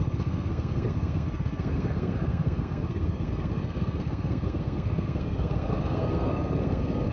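Small two-wheeler engine running steadily while being ridden, heard from on board as a low, fast, even rumble.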